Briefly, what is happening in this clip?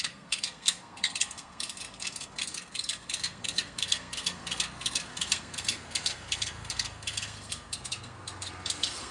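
Loose steel motorcycle spokes clinking and ticking against each other and against the hub and rim as they are laced in, a rapid run of short metallic clicks over a low hum.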